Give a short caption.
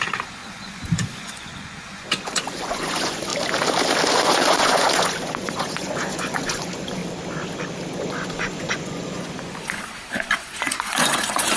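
Hatchet splitting firewood into kindling on a chopping block: sharp knocks at irregular intervals.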